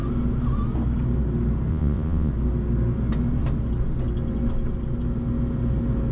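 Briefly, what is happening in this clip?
John Deere excavator's diesel engine running steadily, heard from inside the cab as the bucket digs and moves dirt and rock, with a few sharp knocks.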